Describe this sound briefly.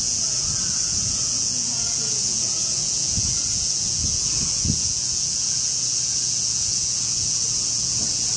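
A chorus of cicadas shrilling steadily and high throughout.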